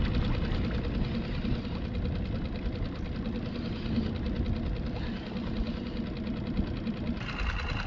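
Small outboard motor running steadily at low trolling speed, with a fast even mechanical chatter.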